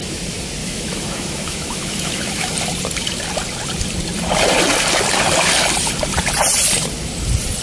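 Water pouring and dripping off a wet cast net as it is lifted out of a river, heaviest for a couple of seconds past the middle.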